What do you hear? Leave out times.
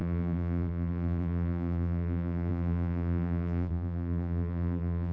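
Steady in-flight cabin noise of a Boeing 757 with Rolls-Royce RB211 turbofans: a loud, even rumble of engine and airflow, with a faint high whine drifting slightly lower in pitch.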